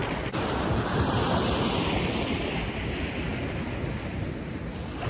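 Ocean surf breaking and washing up the beach, swelling about one and a half seconds in and ebbing again, with wind buffeting the microphone.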